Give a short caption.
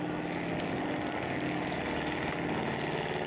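Boeing Stearman biplane's radial engine and propeller droning steadily overhead in aerobatic flight, the pitch shifting a little as it manoeuvres.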